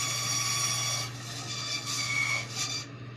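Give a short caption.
Bandsaw running with a steady motor hum while its blade cuts through wood in a series of passes.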